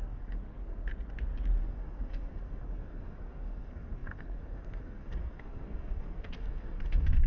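Wind rumbling on the microphone, swelling much louder near the end, with scattered sharp clicks and crackles over it.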